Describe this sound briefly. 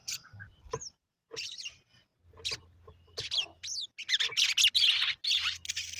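Olive-backed sunbird singing.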